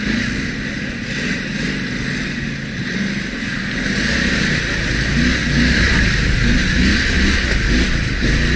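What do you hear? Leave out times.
ATV engine running on a trail, revving up and down with the throttle.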